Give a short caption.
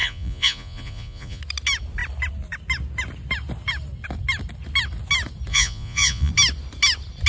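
Southern lapwings calling.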